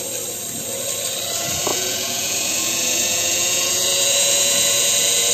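Washing-machine universal motor running on 12 V DC, its brushed whine dipping in pitch about half a second in, then climbing again and holding steady. A single click about one and a half seconds in.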